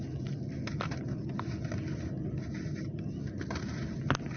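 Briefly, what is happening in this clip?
Hands crumbling lumps of dry sandy clay and sifting the dusty sand through the fingers: faint, irregular crunching crackles.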